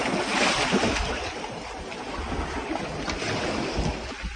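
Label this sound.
sea waves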